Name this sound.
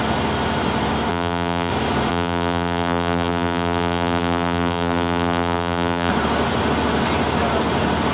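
bus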